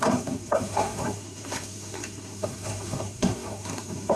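Raw carrot sticks being laid by hand into a roasting tray among baby potatoes: a handful of soft, irregular knocks and taps, the sharpest about a quarter second in and another at about three and a half seconds.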